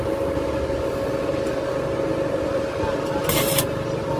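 Electric arc welding on a truck chassis: a short burst of sizzling crackle about three and a half seconds in and a brief second one near the end, over a steady hum.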